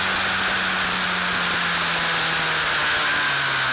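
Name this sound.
race car engine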